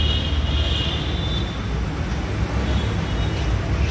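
Steady low rumble of passing road traffic with a hiss over it. A faint high-pitched tone fades out about one and a half seconds in.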